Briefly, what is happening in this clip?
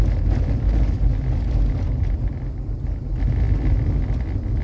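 Vehicle driving on a dirt road: a steady low rumble of engine and tyres, with a few faint knocks.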